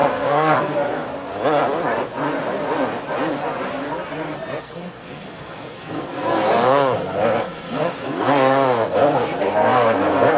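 Two-stroke supercross motorcycles racing, their engines revving up and down over and over as the throttle is worked, quieter for a moment about halfway through.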